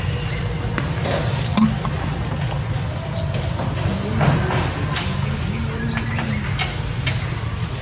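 Steady high-pitched insect chorus, with a short rising sweep about every three seconds. A single sharp click about two seconds in is the loudest sound.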